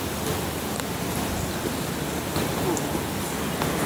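Steady outdoor background hiss, with a couple of faint clicks about a second in and near the end.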